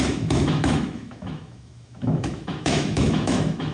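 Boxing gloves and focus mitts smacking together in quick strikes: a run of three, a lull of about a second and a half, then four more. This is a block-and-counter drill, each block followed by a counter combination into the mitts.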